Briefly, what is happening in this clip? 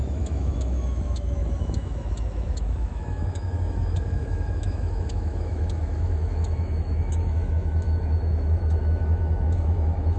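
Buffalo & Pittsburgh EMD GP40-3 diesel locomotives passing close with a deep engine rumble.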